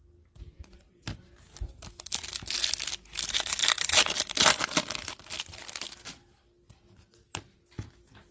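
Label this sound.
foil wrapper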